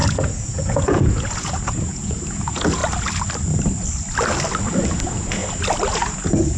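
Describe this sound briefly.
Kayak paddle strokes in calm river water.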